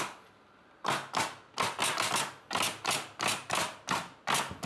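Coil nail gun firing nails one after another into pallet deck boards: about a dozen sharp shots, roughly three a second, after a pause of about a second near the start.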